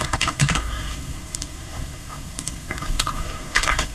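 Typing on a computer keyboard: scattered keystrokes, sparse in the middle, then a quick run of keys near the end.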